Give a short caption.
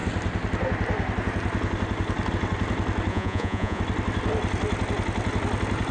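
A vehicle's engine running steadily while under way, heard from on board.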